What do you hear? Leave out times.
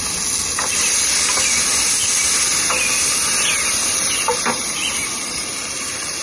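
Tomato sauce sizzling in a frying pan on a camp stove, with a wooden spoon scraping and knocking against the pan as it is stirred, in a few clusters of clicks.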